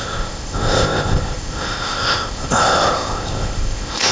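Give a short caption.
A man breathing and sniffing close to a headset microphone.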